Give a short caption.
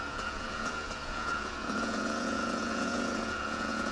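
Two-stroke dirt bike engine ridden on a trail, its pitch rising and falling with the throttle, with short drops in the engine note where the throttle is closed.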